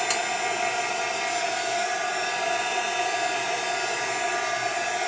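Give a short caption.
Handheld craft heat tool blowing steadily to dry wet watercolour paint: a rush of air with a constant motor whine.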